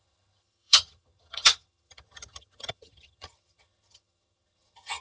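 Small metal key clicking and clinking: two sharp clicks less than a second apart, then a run of lighter ticks and clinks, and a few more just before the end.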